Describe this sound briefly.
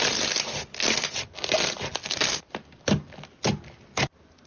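Slime being stretched and squished by hand, making a run of crackling, popping bursts.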